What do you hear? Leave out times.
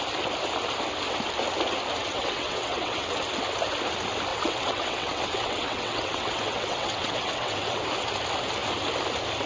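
Water gushing out of a corrugated plastic drain pipe in a steady rush: the drain running freely again after a beaver clog was cleared from it.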